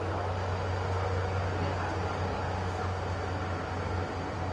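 Inside a Hong Kong MTR Island Line M-Train car running through the tunnel: a steady rumble of wheels on rail under a low hum, easing slightly about four seconds in.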